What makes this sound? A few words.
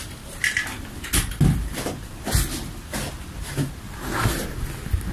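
knocks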